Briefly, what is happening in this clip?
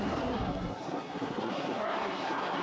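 Westland Sea King helicopter flying low overhead: the main rotor and its twin Rolls-Royce Gnome turboshaft engines make a loud, steady noise.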